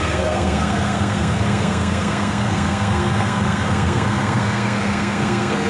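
Heavy rain pouring down, an even steady wash of noise, with a low steady hum underneath that comes in about half a second in.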